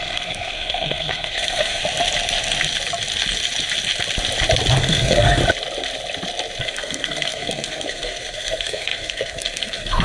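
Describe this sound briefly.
A scuba diver's breathing heard underwater: three long rushes of exhaled bubbles from a Scubapro regulator, with a steady hiss and scattered crackling clicks in between.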